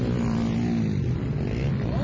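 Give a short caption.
Off-road dirt bike engines racing past, revving hard, their pitch rising and falling over and over.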